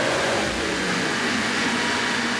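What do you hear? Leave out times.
Audi R8's naturally aspirated 4.2 V8 making full-throttle pulls on a chassis dyno.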